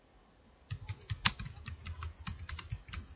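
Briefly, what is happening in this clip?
Typing on a computer keyboard.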